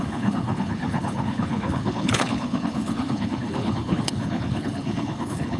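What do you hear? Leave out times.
LNER K4 three-cylinder steam locomotive No. 61994 hauling its coaches away, a steady low rumble that slowly fades as the train recedes. A few sharp clicks cut through it.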